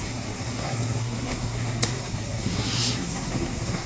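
Peanuts deep-frying in hot oil in a kadhai, the oil sizzling and bubbling as a wire spider skimmer stirs them, with a few light clicks of the skimmer against the pan. A steady low rumble runs underneath.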